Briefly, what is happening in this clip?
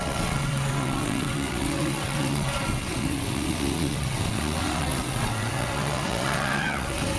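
Small engines of a Hustler FasTrak zero-turn mower and a small quad bike running together as both are driven, a steady drone.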